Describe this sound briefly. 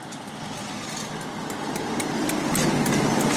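Class 47 diesel locomotive.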